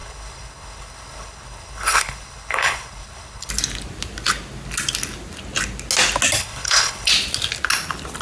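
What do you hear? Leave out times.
Crackling clicks and crunches from clear slime full of small beads as it is squeezed out of a plastic tub by hand. The sounds come in two bursts with a pause between.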